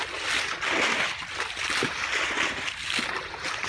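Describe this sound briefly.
Buckets scooping and dumping muddy pond water as the pond is bailed out by hand.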